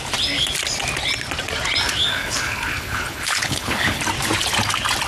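Bare hands digging in soft, wet mud: irregular wet squelches and sharp sucking clicks, with a louder cluster about three and a half seconds in.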